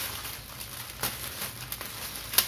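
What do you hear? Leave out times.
Plastic bag crinkling and rustling as hands grip it and pull it off a boxed monitor, in irregular bursts with short quieter gaps between.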